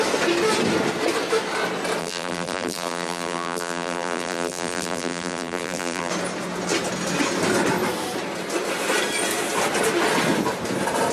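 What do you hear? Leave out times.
Freight train of tank cars rolling past over a street grade crossing, the steel wheels giving many sharp clicks and knocks over the rails.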